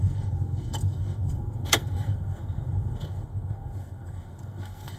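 Low road and engine rumble of a moving car heard from inside the cabin, slowly fading. There are two sharp clicks, one about half a second in and a louder one about one and a half seconds in.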